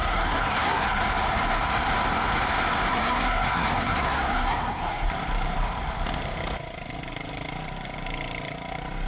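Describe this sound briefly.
Dirt bike engine running under way, recorded from the rider's helmet.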